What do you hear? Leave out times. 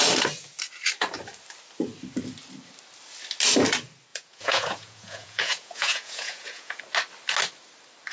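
Hand staple gun stapling polyethylene vapor barrier to wood wall framing: a string of sharp clacks at irregular intervals, with the plastic sheet crinkling as it is pulled and smoothed between shots.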